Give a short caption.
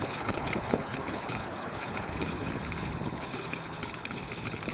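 Wind rushing over the microphone of a camera on a moving bicycle, mixed with road traffic going past alongside. There are frequent small rattles and clicks.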